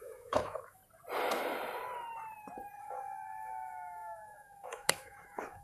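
A dog howling faintly: long drawn-out notes that fall slightly in pitch and overlap, with a few light clicks near the end.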